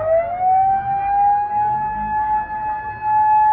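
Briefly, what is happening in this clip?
Ambulance siren wailing in a slow cycle.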